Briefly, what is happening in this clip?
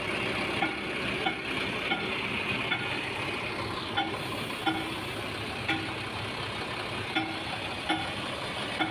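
Rear-mounted diesel engine of an intercity bus running steadily at idle with the engine hatch open, its sound, by the crew's account, back to normal after a repair.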